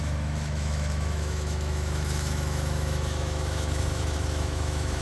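Arc welding on a steel pipe: a welding machine runs with a steady, even hum while the arc adds a crackling hiss over it.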